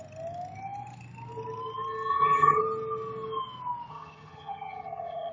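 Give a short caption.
An emergency vehicle siren wailing.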